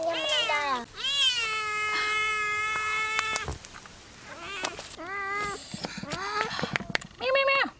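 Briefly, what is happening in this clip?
Domestic cat meowing over and over in short calls that rise and fall.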